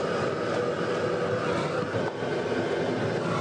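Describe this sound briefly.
Diced onions and black bean paste frying in a large wok over a high-flame gas wok burner: the steady noise of the burner and the frying, with a few faint scrapes of the stirring utensil against the wok.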